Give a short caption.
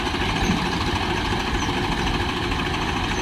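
Swaraj 735 tractor's three-cylinder diesel engine running steadily under load as it strains to pull a loaded trolley stuck in wet sand.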